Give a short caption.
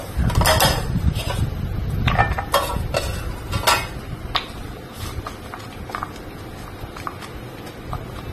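Crockery being handled.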